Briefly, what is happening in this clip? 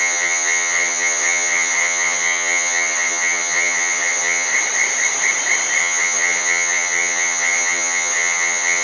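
Night chorus of jungle insects: a steady high-pitched drone over a rapid, even pulsing trill.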